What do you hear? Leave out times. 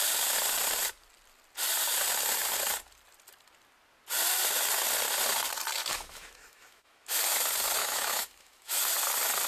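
Small battery-powered chainsaw cutting through a 3.5 to 4 inch hardwood log in short bursts.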